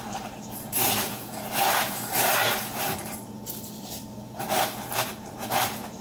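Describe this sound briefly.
Wooden spoon stirring Rice Krispies cereal and sticky marshmallow fluff in a metal mixing bowl, scraping and knocking against the bowl's sides in separate strokes.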